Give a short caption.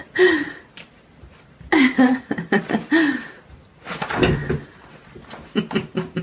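A person laughing off camera in several short bursts with quiet gaps between them.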